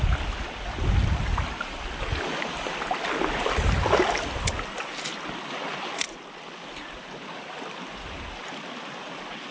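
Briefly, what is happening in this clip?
Shallow stream water running over a gravel riffle.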